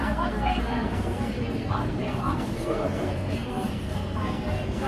neoscenes: Cafe Mint for lunch